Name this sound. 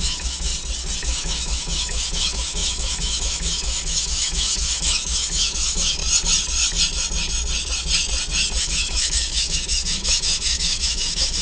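knife sharpening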